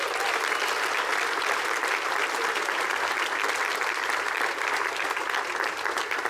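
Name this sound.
applause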